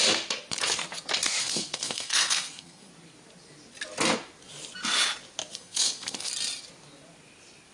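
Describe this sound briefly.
Scissors cutting thin aluminium soda-can metal.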